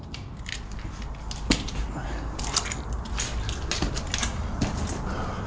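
Scrambling on slippery mud and limestone: irregular gritty scrapes and clicks of boots and hands on the rock, with one sharper knock a little under one and a half seconds in, over a low handling rumble.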